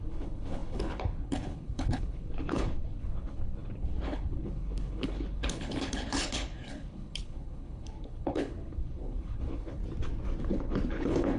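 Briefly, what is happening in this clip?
Scissors cutting open a small cardboard box, with irregular snips, clicks and scrapes of the blades on the cardboard and tape.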